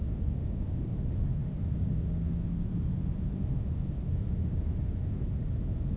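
A steady low rumble with a faint, even hum above it.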